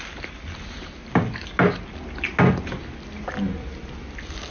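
Three sharp knocks, the third and loudest about halfway through, followed by a couple of softer knocks.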